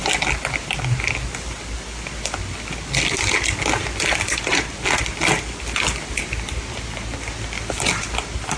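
Plastic packaging of a squishy toy crinkling as it is handled, in scattered crackly bursts: a longer run about two and a half seconds in and another near the end, with quieter stretches between.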